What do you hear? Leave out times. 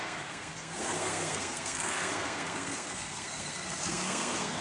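Monster truck's supercharged V8 engine revving hard, its pitch rising and falling again and again as the truck drives and jumps.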